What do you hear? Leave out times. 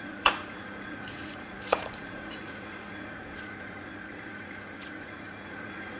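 Kitchen knife cutting onion on a cutting board: a few single knocks.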